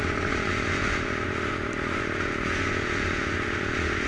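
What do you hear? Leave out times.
Stomp pit bike's 125cc Lifan single-cylinder four-stroke engine pulling hard under riding load, its note climbing in pitch as it revs.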